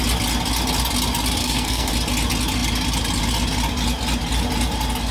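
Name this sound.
truck engine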